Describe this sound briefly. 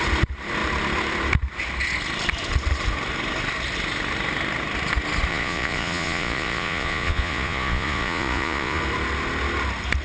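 Go-kart engine running hard, heard from on board the kart, its pitch rising and falling over and over with the throttle. The sound dips out briefly a handful of times.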